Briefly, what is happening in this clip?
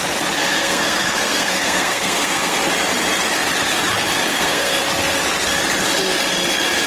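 Several robot vacuums, iRobot Roombas among them, running together.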